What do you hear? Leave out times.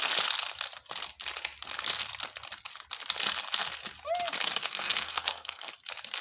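Foil-plastic snack wrapper crinkling almost without pause, with short breaks, as a baby monkey picks and tugs at it with its fingers.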